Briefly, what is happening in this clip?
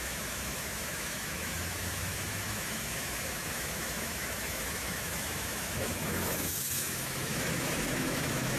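Oasis XP touchless in-bay car wash spraying water over a vehicle: a steady hiss of spray.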